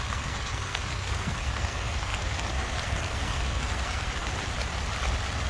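Steady rain falling, an even hiss, with a low rumble underneath.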